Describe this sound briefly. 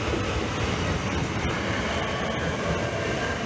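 Multiple-unit passenger train pulling away from the platform.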